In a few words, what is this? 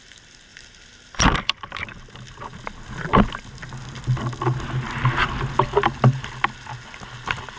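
speargun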